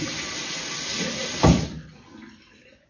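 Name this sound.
safety razor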